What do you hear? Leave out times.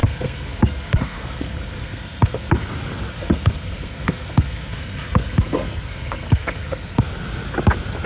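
Basketball being dribbled on an asphalt court.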